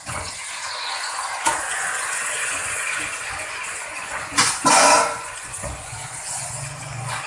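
Raw chicken pieces sizzling in a pan of hot butter and oil with onion and garlic, a steady hiss. About five seconds in, a loud, short metallic clank.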